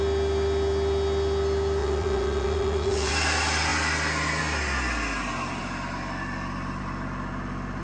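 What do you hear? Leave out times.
Ditch Witch HX30-500 vacuum excavator running under vacuum: its Kubota diesel engine and positive-displacement blower with a steady high whine.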